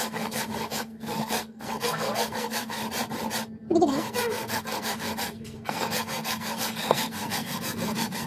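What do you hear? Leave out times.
Wooden frame saw rasping back and forth through wood in quick, steady strokes, with several brief pauses.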